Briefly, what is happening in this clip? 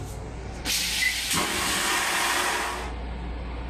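Railcar toilet flushing.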